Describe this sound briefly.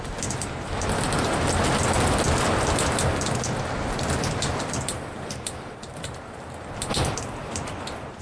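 Raindrops dripping on a porch, many recorded drip samples layered together.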